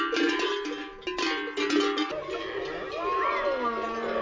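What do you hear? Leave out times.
Livestock bells clanking and ringing as a herd moves.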